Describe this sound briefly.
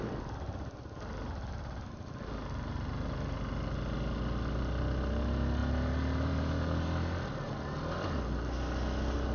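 Motorcycle engine running while riding.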